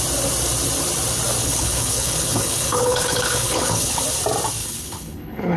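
A steady rushing hiss, with a brief voice a little past the middle. The hiss cuts off suddenly near the end.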